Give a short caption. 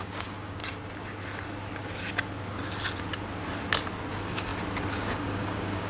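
Paper wrapping and shredded-paper packing rustling and crackling as a potted orchid is unwrapped by hand, with a handful of sharp crinkles spread through, over a steady low hum.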